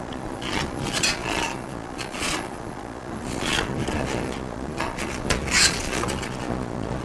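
Pencil drawing on thick card along a steel ruler: faint scratching in a series of short, separate strokes, marking the dotted fold lines of a cake box.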